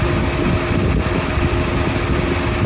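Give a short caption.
Steady low drone of a passing lake freighter's engines carried across the water, a few even hum tones held throughout. Wind buffets the microphone with low rumbling gusts.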